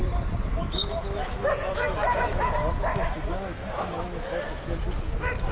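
Players' voices calling and shouting to one another across an outdoor football pitch, short calls coming one after another over a steady low rumble.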